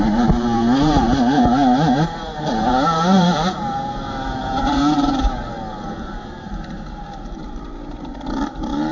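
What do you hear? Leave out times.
Yamaha YZ125 single-cylinder two-stroke motocross engine under hard riding, revving up and falling off again and again as the throttle is worked and gears change.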